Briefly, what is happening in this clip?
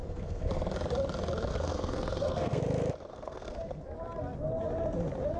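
Distant voices calling and shouting across an open field, too far off to make out words, over a steady low rumble.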